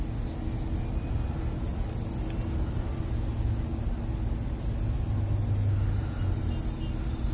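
Gusty wind buffeting the microphone, a steady low rumble that swells for a moment about five and a half seconds in.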